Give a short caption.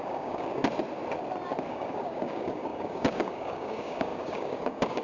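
Fireworks and firecrackers going off: a constant din of distant bangs and crackling.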